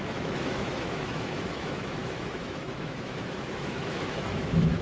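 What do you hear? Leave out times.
Steady rain falling on a window pane.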